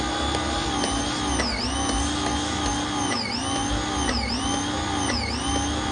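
Small electric pressure washer running while spraying soap through a foam cannon: a steady motor whine over the hiss of the spray. The whine dips in pitch and recovers four times, about a second apart.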